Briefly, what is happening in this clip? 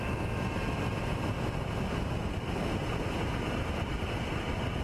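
Motorcycle riding at a steady cruising speed: a loud, steady rush of wind on the microphone over the engine, with a faint whine that drifts slowly up and down in pitch.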